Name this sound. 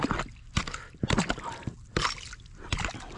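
axe chopping ice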